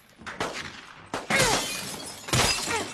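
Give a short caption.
Shootout gunfire: repeated rifle and gun shots in rapid volleys with short pauses between, mixed with glass shattering.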